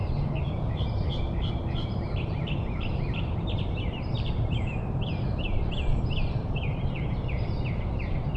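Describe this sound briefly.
Birds chirping continuously in quick runs of short, high, downward-sliding notes, over steady low background noise.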